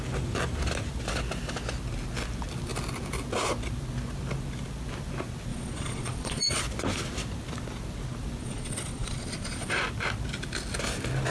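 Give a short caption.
Gingher dressmaker's scissors cutting through a sheet of faux leather: faint, irregular snips and rustles of the material, with a few sharper clicks of the blades.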